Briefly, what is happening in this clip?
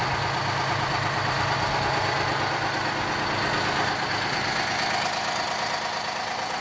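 Detroit Diesel truck engine idling steadily, heard close up at the engine.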